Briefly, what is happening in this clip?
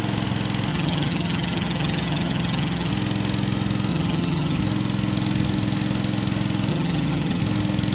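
Small wooden river boat's engine running at a steady cruising speed, an even, unchanging drone as the boat travels along the river.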